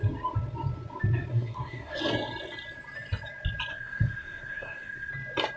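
Soft thuds and small knocks of a tailor handling cloth and tools on a work table, with a faint steady high tone underneath.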